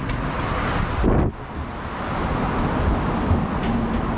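Steady rumble of road traffic with wind buffeting the microphone; a low, steady hum joins near the end.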